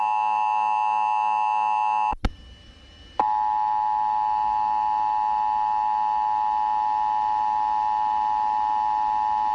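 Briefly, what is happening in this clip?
Emergency Alert System broadcast signal.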